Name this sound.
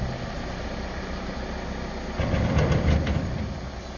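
truck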